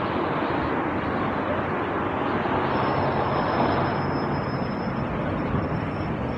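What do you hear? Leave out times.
City street ambience: a steady rush of passing vehicle traffic.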